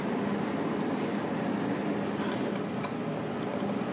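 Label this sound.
room ventilation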